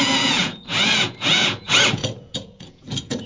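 Cordless drill-driver driving a long wood screw into a timber beam to fix a stainless-steel flue support bracket. The motor runs in one long burst, then several shorter bursts, its pitch rising and falling under load. Near the end it breaks up into quick short bursts.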